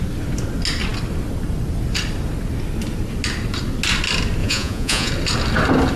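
Plastic clicking and ratcheting of a Transformers Armada Hot Shot toy car being handled, its red Mini-Con helicopter on the roof: a few scattered clicks, then a quicker run of clicks in the second half.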